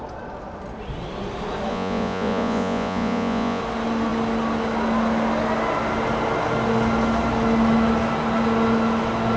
Cologne main train station, entrance hall ambience at night, few people compared to daytimes, announcements, a cleaning vehicle
(Sony PCM D50, internal mics)
Cologne, Germany, 30 September 2013